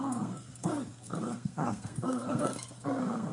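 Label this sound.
dog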